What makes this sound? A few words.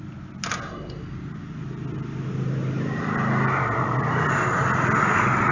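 car engine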